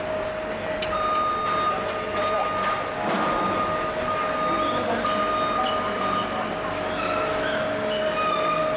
L'Aquila, Piazza Duomo - 2017-05-22 12-Piazza Duomo
L'Aquila AQ, Italy, 22 May 2017